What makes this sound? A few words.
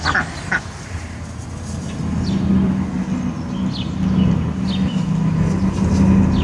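duck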